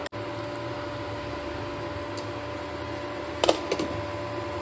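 Steady electric hum of a glass-top induction cooktop heating a pan. About three and a half seconds in, a glass pot lid clinks down onto the metal pan with a short ring.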